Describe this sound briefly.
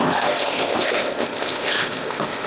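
Tissue paper rustling and crinkling as it is grabbed and pulled about inside a cardboard shoebox, with a few sharp knocks from handling the shoe and box.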